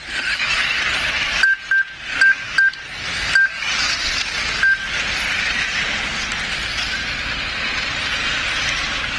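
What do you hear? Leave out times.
1/10-scale electric RC touring cars racing: a steady high whine and hiss of their electric motors and tyres on tarmac. Short high beeps cut in singly and in quick runs of three to five, as from the lap-timing system registering cars crossing the line.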